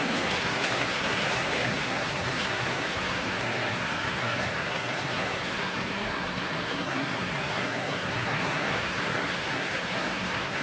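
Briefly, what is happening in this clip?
HO-scale model freight train rolling on its track: a steady hiss of metal wheels on the rails with faint scattered clicks, a little louder while the cars pass close and easing slightly as the train moves off round the loop.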